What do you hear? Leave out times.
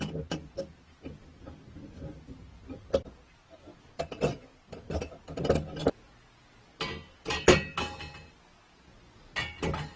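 Metal parts of a restored cast-iron and brass balance scale clicking, knocking and clinking in irregular clusters as they are fitted by hand.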